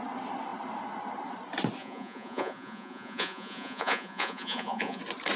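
A series of irregular sharp clicks and knocks from small electrical gear being handled on a desk: the receiver board, its wiring and a power strip. The clicks come more often towards the end, and the loudest is near the end.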